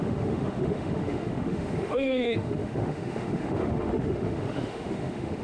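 Heavy surf washing over shore rocks and strong wind buffeting the microphone, a steady rushing roar. A brief high-pitched sound cuts in about two seconds in.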